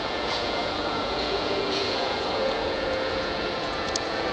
Galaxy Shopping Center, Szczecin, Poland
Galaxy Shopping Center